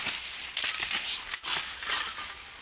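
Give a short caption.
Dry sugarcane leaves and stalks rustling and crackling as they are pushed aside and handled, with frequent sharp snaps and cracks.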